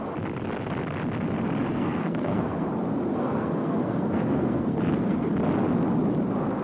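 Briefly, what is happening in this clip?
Rock blasting in a canyon wall.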